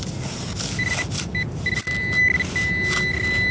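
Garrett Pro-Pointer pinpointer sounding as it is probed through sandy gravel. It gives a few short high beeps about half a second in, which quicken into a near-continuous steady tone over the last second as it homes in on a buried target. Its tip scrapes through the sand and gravel throughout.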